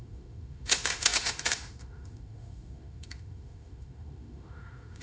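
Plastic layers of a bandaged 3x3 puzzle cube, a QiYi Warrior S glued into a Nightmare Bandage Cube, being turned by hand: a quick run of light clicks about a second in, then a couple of single clicks, over a low steady hum.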